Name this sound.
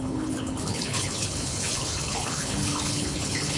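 water tap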